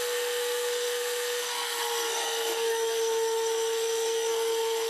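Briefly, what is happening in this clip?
Compact router running at full speed in a 3D router duplicator, its bit cutting a curved radius into a wooden block, giving a loud, steady high whine.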